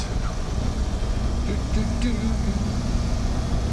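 Motorcycle engine running at low road speed with a steady low rumble, picked up by the bike's on-board camera, its note rising slightly about two seconds in.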